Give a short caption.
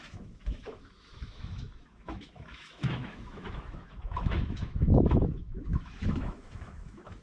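Water sloshing and slapping against the hulls of a becalmed sailing catamaran as it bobs on a calm swell, in irregular surges with a few short knocks.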